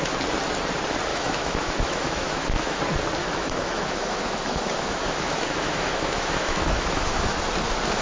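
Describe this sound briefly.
Steady rain falling.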